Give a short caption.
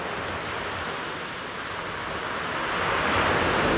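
Ocean surf: waves breaking and washing up the shore in a rushing hiss that swells and ebbs in three long surges.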